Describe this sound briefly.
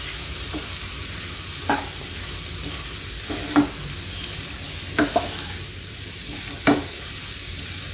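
Wooden spatula stirring cauliflower and green peas in a non-stick frying pan.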